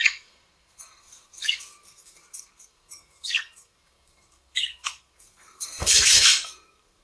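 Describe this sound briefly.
A small flock of pet budgerigars chirping and chattering in short, scattered bursts with quiet gaps between: the contented sounds of happy budgies.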